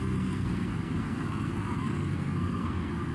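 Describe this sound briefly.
Engine of a tracked rice-hauling carrier running steadily under load as it crawls across a rice field.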